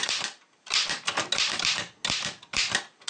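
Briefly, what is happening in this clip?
1916 Oliver No. 9 typewriter being typed on: rapid clacking of its U-shaped typebars striking, in runs broken by short pauses.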